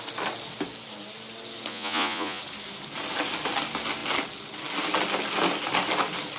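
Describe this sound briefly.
Bagless upright vacuum cleaner running over carpet, sucking up scattered sequins, confetti and small wooden squares that clatter and rattle up through the nozzle into the dust cup.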